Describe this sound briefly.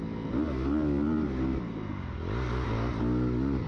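Dirt bike engine ridden hard on a trail, the pitch climbing and dropping over and over as the throttle is opened and closed and the bike shifts gears.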